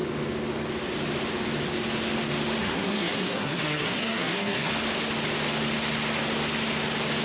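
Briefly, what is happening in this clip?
A passenger ferry's engine running steadily, a low hum under the rush of water and wind as the boat travels.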